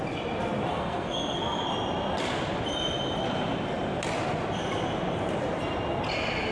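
Badminton rackets hitting a shuttlecock twice, about two seconds apart, the second hit sharper and louder, with court shoes squeaking on the floor between shots over a steady murmur of spectators.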